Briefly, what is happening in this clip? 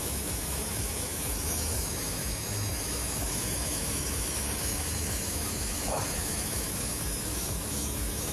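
Steady hiss of water spraying from a garden hose onto concrete, with a malamute snapping at the spray.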